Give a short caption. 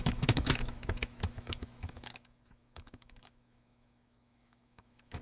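Computer keyboard being typed on in quick bursts of key clicks.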